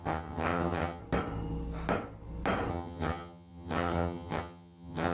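Repeated sharp knocks, about ten at a little under two a second, as thick chocolate fudge is knocked out into the cake pan.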